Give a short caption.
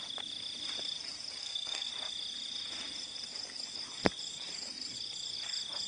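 Night insects, crickets, trilling.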